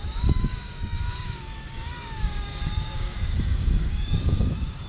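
Eachine E120 toy RC helicopter flying, its small electric motor and rotor giving a steady high whine that wavers gently in pitch. Wind gusts buffet the microphone with a louder, uneven low rumble.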